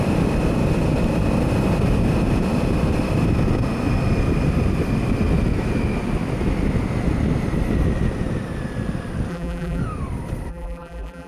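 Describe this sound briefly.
Honda Africa Twin CRF1000L's parallel-twin engine pulling away and accelerating.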